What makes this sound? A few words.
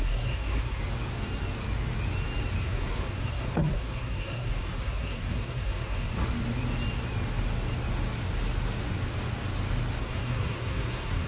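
hum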